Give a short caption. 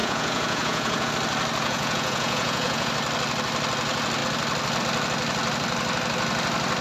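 Small stationary engine running at a steady speed, driving a dough extruder that pushes out strands of jhuri dough. The sound is an even, unchanging hum with a fast pulse underneath.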